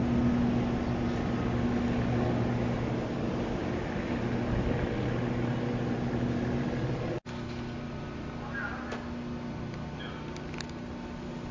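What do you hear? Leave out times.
Steady low machinery hum from a moored high-speed ferry, with wind and background noise.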